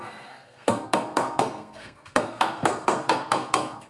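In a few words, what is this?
hammer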